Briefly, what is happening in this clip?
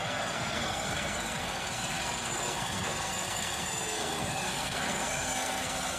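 Large radio-controlled scale model of an Aérospatiale Lama helicopter flying past.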